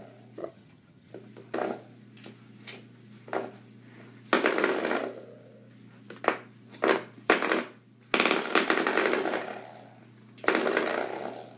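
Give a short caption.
Spring door stop twanging again and again as a puppy paws and bites it.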